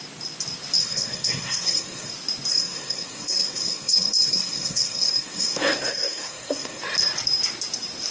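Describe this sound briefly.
A puppy playing among its toys.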